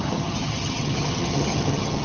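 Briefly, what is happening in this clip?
Sea surf breaking and washing up on a sandy, pebbly beach as a steady rushing wash.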